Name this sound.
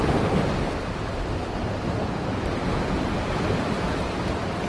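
ocean waves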